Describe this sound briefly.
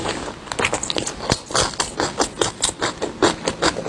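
Close-miked eating sounds of braised pork ribs being bitten and chewed off the bone: a dense, irregular run of short wet clicks and crackles.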